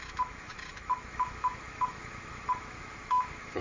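Icom IC-7000 transceiver's key beeps as a frequency is entered digit by digit: about eight short high beeps, unevenly spaced, the last a little longer as the entry is confirmed.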